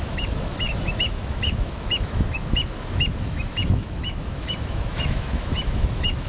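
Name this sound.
oystercatcher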